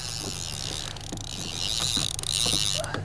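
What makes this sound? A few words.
fishing reel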